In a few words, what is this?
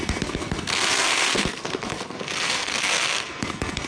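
fireworks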